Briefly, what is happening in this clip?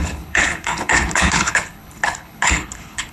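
Metal spoon scraping and clacking against an aluminium saucepan while stirring thick cheese curds. The strokes are irregular and repeated.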